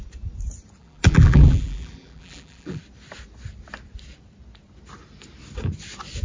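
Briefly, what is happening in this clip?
Handling noise from refitting a chainsaw's oil pump and oil line: small clicks, taps and scrapes of plastic and metal parts being pushed into the crankcase.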